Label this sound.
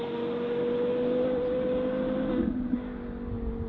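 sports car engine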